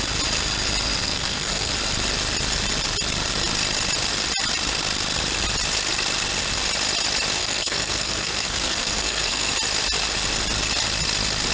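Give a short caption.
SDS Max rotary hammer with a 1 1/8 inch bit running without a break, hammer-drilling into stone facing: a steady hammering rattle with a high whine over it.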